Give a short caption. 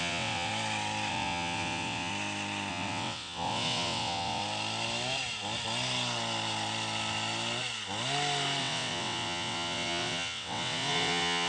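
Two-stroke chainsaw running at high revs while ripping wooden planks lengthwise along the grain.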